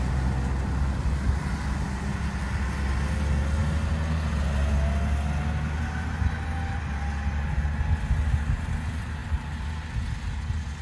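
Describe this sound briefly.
Self-propelled fertiliser spreader's diesel engine running steadily as it drives across a field spreading.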